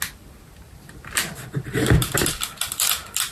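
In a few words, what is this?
screwdriver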